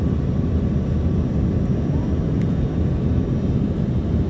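Steady cabin noise of an Embraer 145 regional jet in flight: a deep, even rumble of its twin turbofan engines and airflow, with a faint thin whine above it.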